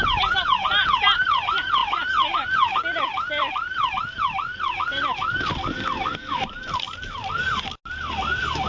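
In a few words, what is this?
police siren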